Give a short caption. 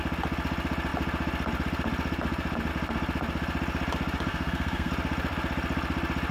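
Woodland Mills HM126 sawmill's 14 hp gas engine running steadily at idle, with a series of sharp taps from wedges being hammered in behind the slab.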